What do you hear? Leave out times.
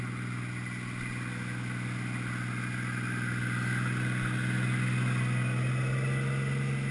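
Motorboat engine running steadily over wind and water hiss.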